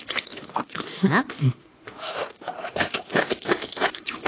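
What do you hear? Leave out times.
Close-miked wet chewing and squishing of raw beef sashimi: a dense run of small, irregular mouth clicks and smacks.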